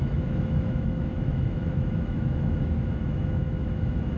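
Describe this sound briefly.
Steady cabin noise of a Boeing 737-800 in flight, heard from a window seat behind the wing: a deep, even rumble of the CFM56 engines and airflow, with a few faint steady whining tones above it.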